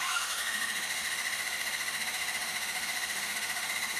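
Starter cranking the turbocharged methanol pulling-tractor engine over without it firing, to build oil pressure. A steady, fast mechanical chatter with a whine over it starts abruptly and stops near the end.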